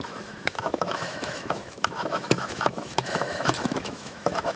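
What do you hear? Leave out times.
Footsteps crunching and scuffing on a rocky dirt trail, with irregular sharp clicks of trekking pole tips striking stone.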